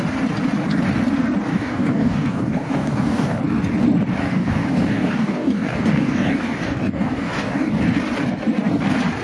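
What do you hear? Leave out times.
Steady rush of wind buffeting the microphone over the rumble and rattle of a downhill mountain bike's tyres and frame running over a rough dirt trail.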